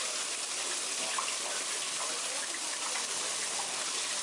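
Fish sizzling on a hot grill: a steady, even hiss.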